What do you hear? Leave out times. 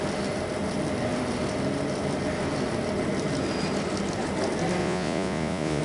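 YC520RY printing machine for paper cups running: steady, even machine noise with a faint steady tone.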